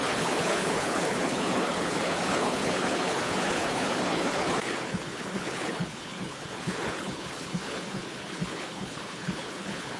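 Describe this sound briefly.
Hurricane wind and heavy rain, with gusts buffeting the microphone.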